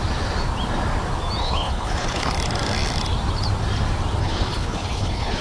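Small birds chirping, a scatter of short high chirps, over a steady low rumble of outdoor background noise.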